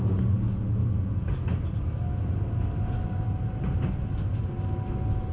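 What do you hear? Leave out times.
Newag Impuls 2 electric multiple unit running, heard from inside the carriage: a steady low rumble of wheels on rail with scattered faint clicks and a thin electric whine.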